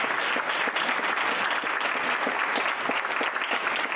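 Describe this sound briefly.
Audience applauding steadily, a dense, even clapping of many hands.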